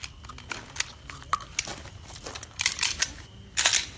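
Small clicks and rattles of a pistol being reloaded by hand. Sharper, louder clicks come in a cluster about three seconds in and again just before the end, as the magazine goes home.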